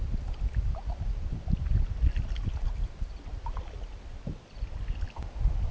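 Canoe being paddled with a wooden paddle: water dripping and splashing with each stroke and small ticks from the paddle and hull, over a steady low rumble.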